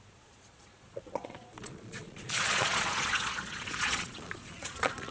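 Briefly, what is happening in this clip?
Water sloshing and splashing in a stainless steel bowl as round green eggplants are washed by hand.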